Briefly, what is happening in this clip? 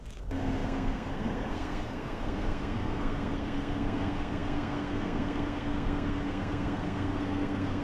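Caterpillar 320C hydraulic excavator's diesel engine running steadily under load while its bucket and thumb push on a dead tree.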